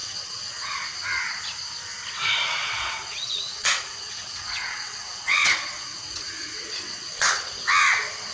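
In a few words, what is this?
crow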